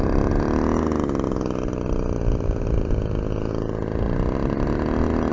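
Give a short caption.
Radio-controlled model airplane's engine running at low throttle, its pitch rising and falling as the throttle is worked.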